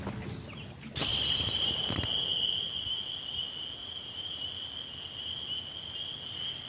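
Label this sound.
insect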